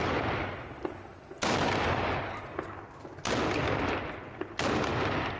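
Hand-held black-powder salute guns (Handböller) fired one after another in a slow series: four loud bangs about one and a half to two seconds apart, each dying away in a long echo.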